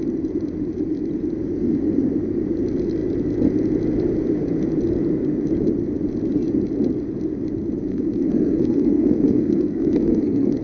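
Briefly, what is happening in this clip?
Steady wind and road noise from a Yamaha NMAX scooter riding at about 50 km/h on a wet road.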